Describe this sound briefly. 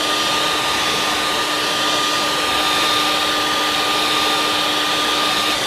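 Handheld hair dryer switched on, its motor whine rising quickly to a steady pitch over the rush of blowing air.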